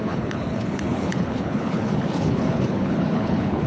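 Steady rushing noise of ocean surf and wind, with three short faint clicks in the first second and a half.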